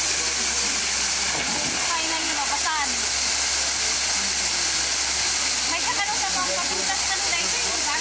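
Steady rushing of a waterfall pouring into a pool, with people's voices briefly heard over it about two to three seconds in and again around six seconds.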